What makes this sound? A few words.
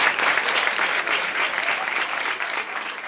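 applause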